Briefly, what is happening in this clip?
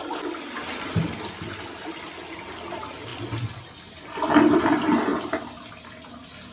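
Toilet flushing.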